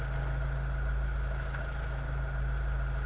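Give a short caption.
Towboat's outboard engines idling steadily with a low rumble.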